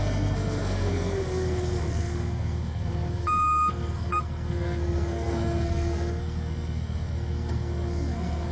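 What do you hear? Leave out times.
Caterpillar 259D compact track loader's diesel engine running as the machine drives over gravel.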